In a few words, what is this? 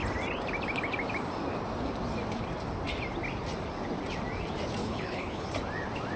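bird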